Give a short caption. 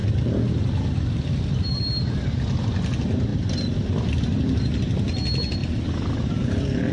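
A column of cruiser motorcycles riding slowly past at close range, many engines running together in a steady low drone, with crowd chatter.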